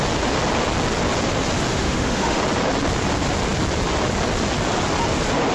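Steady, dense noise of radio-controlled 4WD off-road race cars running on an indoor dirt track, with brief faint whines now and then.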